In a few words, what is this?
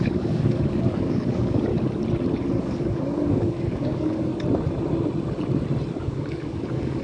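jet ski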